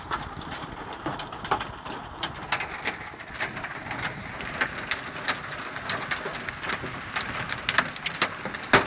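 Heavy rain hissing steadily while large hailstones, ping-pong to golf-ball size, strike hard surfaces in sharp, irregular cracks. The loudest hit comes about eight and a half seconds in.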